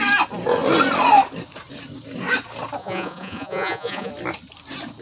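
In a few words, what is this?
pig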